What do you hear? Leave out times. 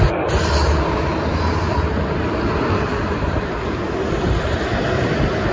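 Dense expressway traffic: a steady rush of tyre and engine noise from cars and tractor-trailers passing below, with a low rumble from the heavy trucks.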